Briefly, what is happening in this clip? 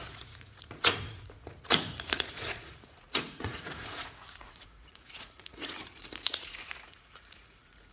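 Hand-kneaded slime with small beads mixed in, squished and stretched: sticky clicking and crackling in bursts.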